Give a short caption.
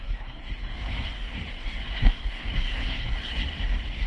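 Wind rushing and buffeting over the microphone of a camera worn while riding a horse at pace, with a few sharp knocks along the way.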